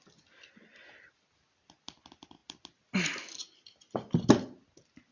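Small clicks and rustles of thick nylon fishing line and metal pliers being handled as a hook knot is pulled tight, with a louder rustle about three seconds in and two sharper knocks about a second later.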